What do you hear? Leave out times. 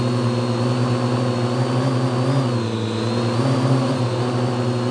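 Parrot AR.Drone's four electric motors and propellers heard from on board, a steady multi-toned hum and whine.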